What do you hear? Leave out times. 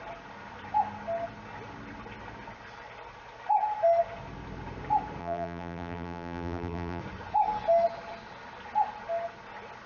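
Seiko FS510B wall clock's hourly bird chime.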